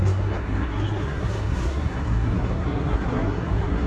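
Steady low rumble of outdoor background noise with a faint even hiss above it.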